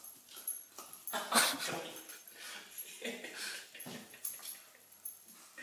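A dog making short, irregular vocal sounds while chasing and biting his own tail, loudest about one and a half seconds in.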